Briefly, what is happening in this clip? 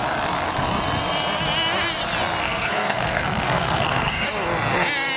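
Radio-controlled off-road buggies racing, their small engines buzzing at high revs and rising and falling in pitch as they accelerate and brake.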